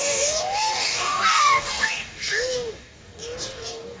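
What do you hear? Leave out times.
Many macaques cooing together: short calls that rise and fall in pitch, overlapping in a busy chorus with brief lulls, and a few patches of higher hiss.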